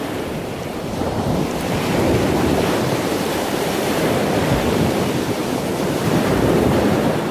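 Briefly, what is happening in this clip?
Ocean surf washing steadily.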